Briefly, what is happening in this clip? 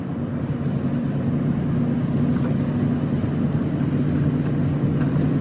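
Heavy truck's diesel engine running on the road: a steady low drone over road noise.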